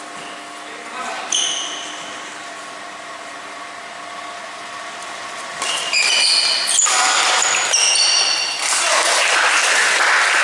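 Badminton doubles play on an indoor court: sharp racket hits on the shuttlecock and short high squeaks of shoes on the court floor, busiest from about halfway through. Near the end a crowd breaks into loud shouting and cheering.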